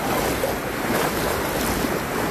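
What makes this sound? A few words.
ocean waves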